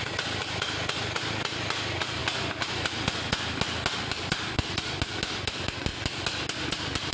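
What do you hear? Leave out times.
Suzuki X4 125 motorcycle engine running at idle through an aftermarket DRS exhaust, a rapid, slightly uneven stream of sharp exhaust pulses.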